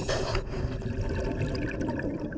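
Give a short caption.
Scuba diver breathing through a regulator underwater.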